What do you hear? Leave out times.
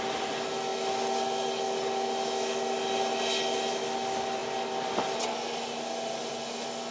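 Steady mechanical drone of a gut ship's crane machinery running as its lattice boom is lowered.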